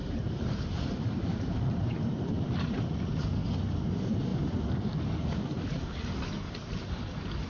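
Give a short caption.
Wind blowing across the microphone: a steady rough noise, heaviest in the low end, rising and falling a little.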